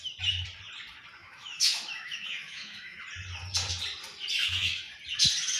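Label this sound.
budgie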